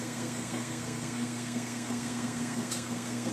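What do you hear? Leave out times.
Steady machine hum with a low droning tone, like a fan or air-conditioning unit running in a small room.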